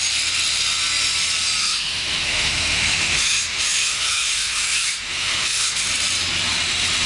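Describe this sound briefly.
Angle grinder grinding down the weld on a 2-inch steel pipe joint, the pass being smoothed before the cap pass. It is a steady, loud, hissing grind with a faint wavering whine.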